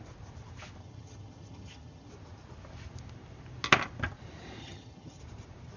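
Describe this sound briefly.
Felt-tip marker strokes scratching faintly on paper as lines and arrows are drawn.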